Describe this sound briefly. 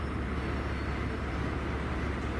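A standing locomotive's steady running hum under the murmur of passengers talking on a station platform.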